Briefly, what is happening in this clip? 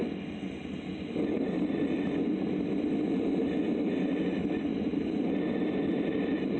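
Propane burner of a Devil Forge melting furnace running, a loud steady rush that the owner likens to a jet engine.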